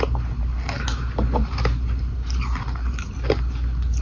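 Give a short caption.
A person biting and chewing dumpling-shaped ice close to the microphone.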